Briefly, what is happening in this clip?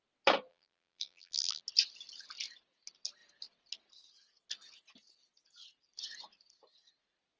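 Stone roller working on a scored stone grinding slab (sil-batta), grinding soaked rice into batter.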